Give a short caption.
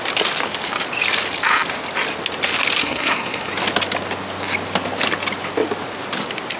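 Shot-up Compaq laptop being handled by hand: irregular plastic clicks, creaks and rattles as its screen and broken case are pulled about.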